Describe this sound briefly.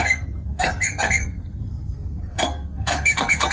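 A dog biting down over and over on a plush squeaky toy. The squeaker sounds in quick runs of several squeaks, with short pauses and a few single squeaks in between.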